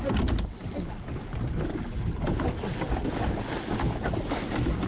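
Water splashing and knocks as a large tuna thrashes at the side of the boat while it is being gaffed, with a loud hit about a third of a second in and more near the middle and toward the end. Wind noise on the microphone.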